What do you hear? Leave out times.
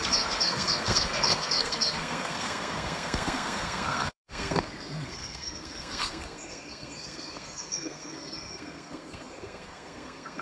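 Shallow creek water running over a rocky riffle.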